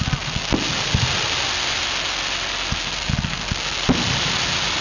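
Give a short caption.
Aerial fireworks going off: a string of dull, low booms at irregular intervals over a continuous crackling hiss that swells and fades.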